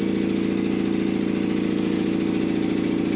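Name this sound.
spray gun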